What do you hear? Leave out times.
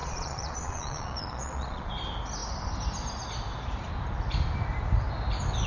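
Woodland ambience: several birds singing with short, scattered chirps and trills, over a low steady rumble.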